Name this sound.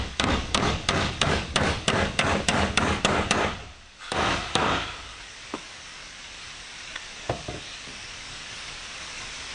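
hammer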